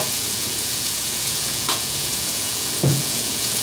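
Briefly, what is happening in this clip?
Food sizzling steadily on a Blackstone flat-top griddle.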